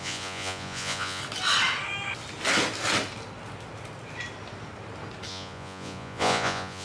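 Bubble wrap and plastic packaging being pulled off a parcel item: crackling and rustling, with brief squeaks about one and a half seconds in and two louder rustles, about two and a half seconds in and near the end.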